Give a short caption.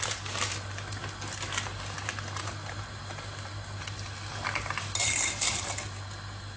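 Dry spaghetti being opened and tipped into a stainless steel pot on the stove.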